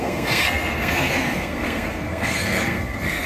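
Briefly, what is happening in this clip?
Electric motors of RC drift cars whining up and down in pitch as the throttle is blipped, in about four bursts, each with a rushing hiss.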